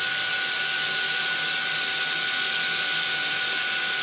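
Small cooling fans inside a Pelco PTZ dome camera housing whirring steadily, with a faint steady high whine over the hiss.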